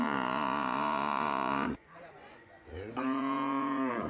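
A water buffalo's long, drawn-out bellowing call ends about two seconds in. After a short pause, a cow moos once for about a second.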